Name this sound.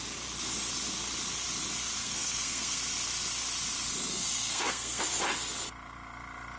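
airbrush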